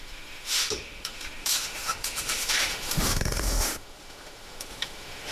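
Pliers clicking and scraping on a steel exhaust spring and the clamp of a titanium exhaust as the spring is pried onto its hook. A louder low sound lasting under a second comes a little past halfway.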